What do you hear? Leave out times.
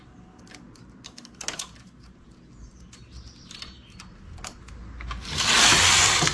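Light metallic clicks of a hand transfer tool lifting stitches on and off the latch needles of a domestic knitting machine's needle bed.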